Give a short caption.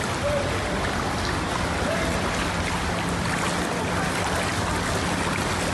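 Floodwater washing and lapping across a flooded square, heard as a steady rush with small splashes.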